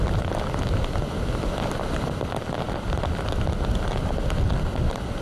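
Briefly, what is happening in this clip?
Heavy typhoon rain pouring down: a dense, steady hiss thick with crackling drops.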